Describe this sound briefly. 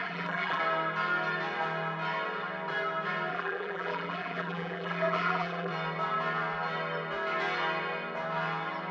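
Several church bells in a tower ringing together, their strokes overlapping in a continuous peal of many tones.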